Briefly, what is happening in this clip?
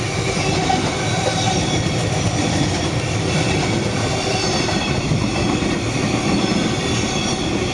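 Diesel-hauled freight train passing close by.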